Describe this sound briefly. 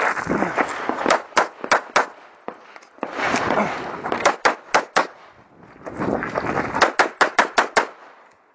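Competition pistol fired semi-automatically in rapid pairs and quick strings, dozens of shots in all, with short pauses between strings.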